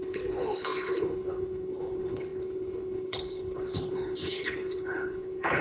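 A metal spoon and chopsticks clinking lightly against ceramic bowls and tableware during a meal, about six short separate clinks, over a faint steady hum.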